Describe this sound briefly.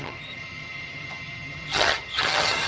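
Electric drill driving a long screwdriver bit to back out a screw in a gas instant geyser's metal casing. Scattered clicks and knocks of the bit and tool come first.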